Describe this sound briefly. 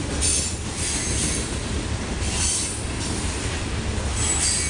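Freight train of covered hopper cars rolling past close by: a steady low rumble of wheels on the rails, with irregular short, high-pitched screeches and clatter from the wheels.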